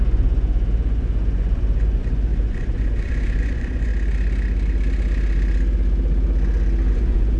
sewer works site, generator, rattling hose clamp
the city, the country & me: july 25, 2014
Berlin, Germany, 25 July 2014